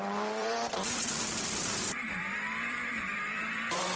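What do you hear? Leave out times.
Ford Fiesta rally car's engine revving hard, its pitch rising and falling again and again, with tyres squealing and skidding.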